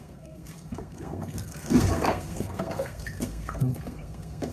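Muddy floodwater sloshing and splashing around a person's legs as they wade through it. It is quiet at first, then splashes louder about two seconds in and again sharply near the end.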